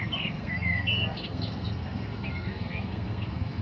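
A songbird singing a quick series of short chirps and whistled notes, most of them in the first two seconds, with a few more near the end, over a steady low background noise.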